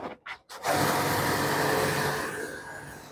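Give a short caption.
A few scattered clicks and knocks.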